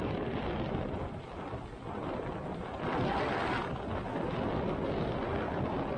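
Steady rumbling wind noise inside a cable car gondola riding through a storm, with one louder surge of noise a little under three seconds in.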